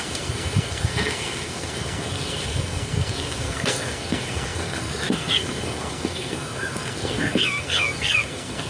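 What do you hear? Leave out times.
Birds chirping now and then, over sharp clicks and smacks of people eating rice with their hands from steel plates. The clicks are the loudest sounds.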